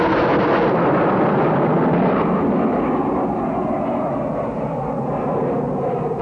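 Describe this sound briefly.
Jet noise from a Hawker Siddeley Nimrod's four Rolls-Royce Spey turbofans as the aircraft flies past low overhead.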